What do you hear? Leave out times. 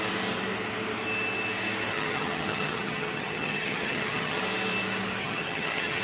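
Sebo X4 upright vacuum cleaner running steadily over carpet, with a steady high whine over its motor and airflow noise. The sound swells and dips slightly as the vacuum is pushed and pulled across the pile.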